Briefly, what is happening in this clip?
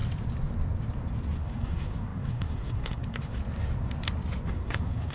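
Fibre cordage being wrapped and pulled tight around a bark-covered stick.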